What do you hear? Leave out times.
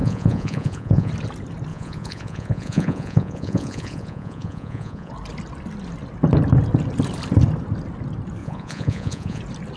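Aerial fireworks shells bursting far off, a string of booms at irregular intervals, some coming in quick clusters of two or three.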